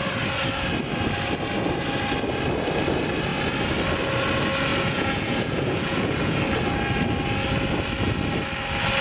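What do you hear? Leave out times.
700-size radio-controlled scale helicopter (Airwolf body) spooling up.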